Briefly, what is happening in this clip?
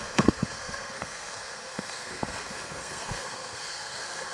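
Riding noise from an electric dirt bike on a packed-dirt track: a steady rush of wind and tyre noise.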